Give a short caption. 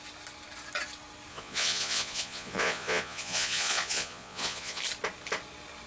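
Masking tape being peeled off a painted plastic model bus body and crumpled in the fingers: short, irregular crinkling rips, a dozen or so.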